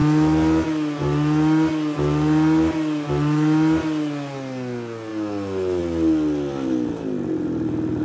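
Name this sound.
brush cutter engine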